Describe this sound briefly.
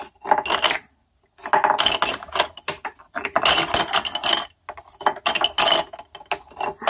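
Wooden dowel sticks clattering and knocking against one another and the wooden box as they are pulled from their holes and dropped into a pile, in irregular bursts of clicks.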